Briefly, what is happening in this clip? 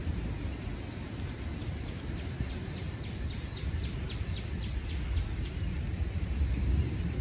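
Thunder rumbling low and rolling.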